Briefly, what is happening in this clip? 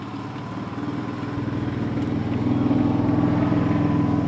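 A motor vehicle engine running steadily.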